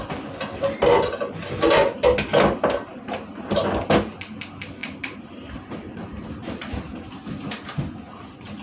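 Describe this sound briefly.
Kitchen clatter of disposable aluminium foil pans and utensils being handled and moved about.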